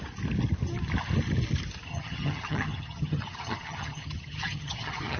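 Shallow pond water sloshing and splashing irregularly as people wade through it and grope and pull at water plants with their hands.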